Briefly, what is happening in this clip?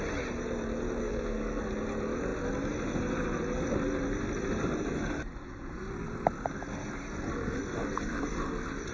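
Scale RC crawler (DF 4S Pro Jeep Wrangler JK) driving, its electric motor and gearbox whining in a pitch that rises and falls with the throttle as the tyres churn through mud and shallow water.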